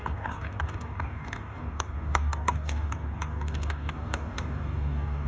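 Liquid resin being stirred in a glass jar: irregular light clicks and taps of the stirring utensil against the glass, over a low steady hum.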